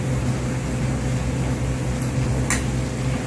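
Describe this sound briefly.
Metal chopsticks clicking and scraping against a stainless steel wok and a small bowl while stir-frying napa cabbage.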